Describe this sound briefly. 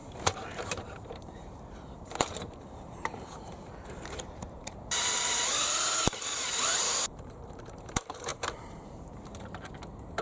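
Clicks, taps and scrapes of hard plastic as the arm parts of a Bruder CAT toy excavator are pried and worked loose with a small blade.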